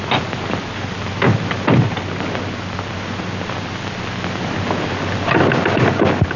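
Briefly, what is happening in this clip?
Steady hiss of an old film soundtrack, broken by scattered short knocks and clicks.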